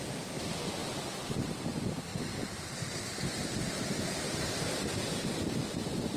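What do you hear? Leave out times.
Ocean surf breaking and washing up a sandy beach, a steady rushing wash, with wind buffeting the microphone in frequent low thumps.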